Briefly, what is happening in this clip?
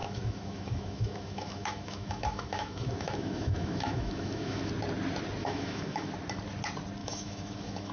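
Cockapoo puppy licking out a plastic yoghurt pot, faint, with irregular sharp clicks and knocks of the plastic pot as it shifts about.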